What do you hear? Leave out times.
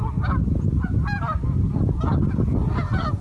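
A flock of geese on the water calling with many overlapping honks.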